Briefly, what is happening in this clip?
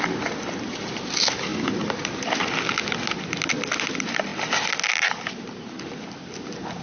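Hands handling a corrugated cardboard model airplane and pushing a battery pack with its wires into the fuselage.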